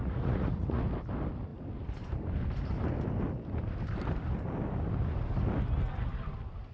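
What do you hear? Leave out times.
Wind buffeting a helmet-mounted action-camera microphone while a mountain bike descends a rough dirt trail at speed. The tyres rumble over rocks and roots, and the bike rattles with frequent knocks from the bumps.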